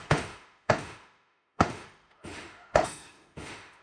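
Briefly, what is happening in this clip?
Handgun shots fired rapidly at targets during a practical shooting course of fire, mostly in quick pairs.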